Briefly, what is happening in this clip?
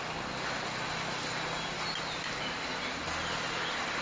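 Steady road traffic with an engine running, and a few sharp clicks or clinks.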